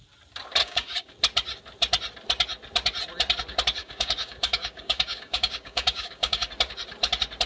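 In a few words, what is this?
tractor engine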